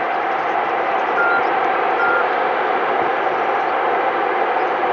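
Freight wagons rolling past on the track: a steady rushing rumble of wheels on rail, with two brief high squeaks in the first half.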